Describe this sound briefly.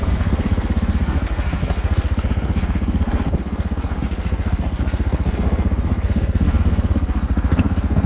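Single-cylinder dual-sport motorcycle engine running steadily while the bike is ridden along a rough muddy trail, with no big revving.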